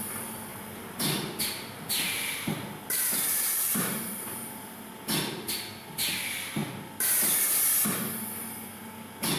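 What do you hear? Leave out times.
Pneumatic cupcake batter filling machine cycling.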